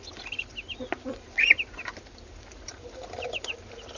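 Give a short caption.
Ducklings peeping in short, scattered high chirps while feeding, with a few sharp clicks.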